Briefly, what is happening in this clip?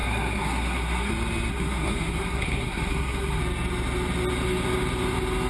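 Race car engine heard from inside the cockpit under hard acceleration.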